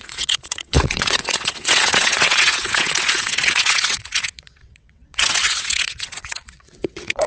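A clear plastic surprise-egg capsule being opened by hand: a sharp plastic snap about half a second in, then a long stretch of paper and plastic crinkling as its printed paper label is torn off and crumpled, and a second shorter burst of crinkling near the end.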